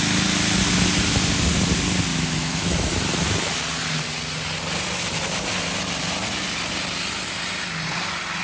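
Modified pulling tractor's engine at full power under load, dragging the weight sled down the track. The engine note holds steady and slowly fades as the tractor moves away.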